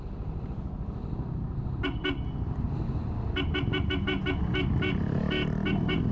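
A vehicle horn sounds two short toots about two seconds in, then a rapid string of a dozen or so short toots. Underneath is the steady engine and wind noise of a motorcycle on the move, growing louder.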